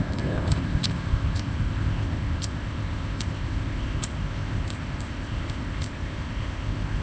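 Steel hand dental scaler scraping tartar from a small dog's teeth: short, sharp, irregular ticks and scrapes, about two a second, over a steady low rumble.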